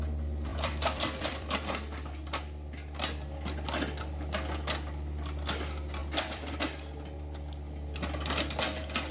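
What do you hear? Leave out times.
Yanmar mini excavator's diesel engine running steadily while it digs.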